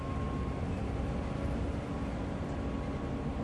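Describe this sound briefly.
Volvo B7TL double-decker bus under way, heard from the upper deck: its engine and the vacuum-cleaner-like 'hoover' whine of its cooling fan.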